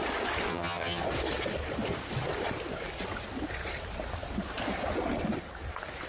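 A horse wading through a shallow creek, water splashing and sloshing around its legs in irregular bursts, heaviest at the start and again about five seconds in, with wind rumbling on the microphone.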